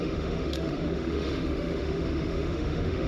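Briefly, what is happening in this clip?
Diesel engines of heavy earthmoving machinery, a dump truck among them, running steadily: a constant low rumble with a light hiss over it.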